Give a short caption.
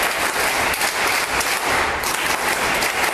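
Audience applause: many people clapping together in a dense, steady round.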